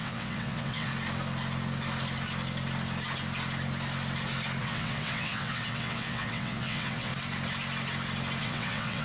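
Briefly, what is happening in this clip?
Tractor engine running at a steady speed, pulling a mounted seed drill while it sows, over a steady hiss and rattle of soil moving past the drill's coulters.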